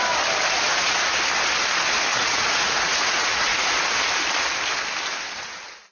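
Applause on the soundtrack, steady at first, then fading out over the last couple of seconds and cutting to a brief silence just before the end.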